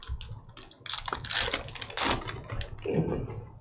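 Trading cards being handled and flipped through by hand: a run of short papery swipes and clicks, loudest about halfway through.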